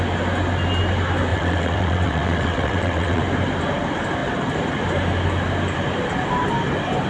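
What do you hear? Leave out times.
Steady rumble of a train with a strong low hum.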